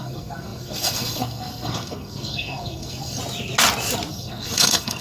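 Two sharp cracks of a tool striking the woody stump of a hoa mua (Melastoma) bonsai stock, about a second apart, the second one a quick double hit.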